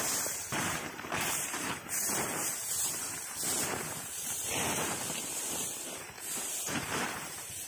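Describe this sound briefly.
Rustling and crackling of dry harvested rice stalks as sheaves are gathered and laid onto plastic tarps, over wind buffeting the microphone.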